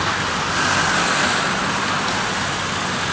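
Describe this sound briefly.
Road traffic passing close by (cars, scooters and an auto-rickshaw), with the steady running of a JCB backhoe loader's diesel engine underneath.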